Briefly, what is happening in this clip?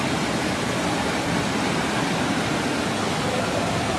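Floodwater rushing down a street as a fast torrent, a loud, steady rush of water.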